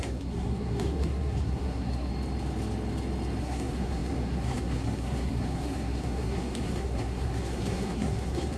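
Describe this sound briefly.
Kubota compact tractor's diesel engine running steadily as the tractor drives through brush, heard close up from the driver's seat.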